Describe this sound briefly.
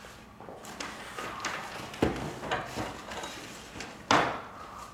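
Handling sounds: paper rustling in short stretches, with a few sharp knocks.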